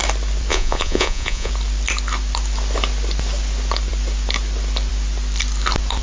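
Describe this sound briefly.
Close-miked biting and chewing of dry edible clay pieces coated in a creamy clay paste, with scattered sharp crunches, over a steady low hum.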